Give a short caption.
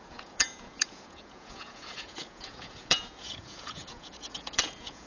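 Irregular sharp clicks and light metallic clatter from an old Imperial accordion being handled: its metal buttons and levers are pressed and released and its fittings knock, some clicks leaving a brief faint ring.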